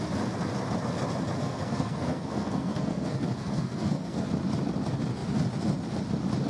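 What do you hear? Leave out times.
Trenitalia Jazz regional electric multiple unit passing close by: a loud, steady rumble of wheels on the rails.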